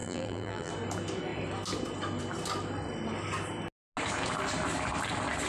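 Beef rendang in coconut milk simmering in a wok, with a spatula stirring through it and a few light taps against the pan. The sound cuts out briefly about two-thirds of the way in, and the bubbling returns louder.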